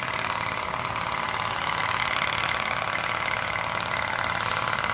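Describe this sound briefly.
Locomotive A21.064's engine running steadily.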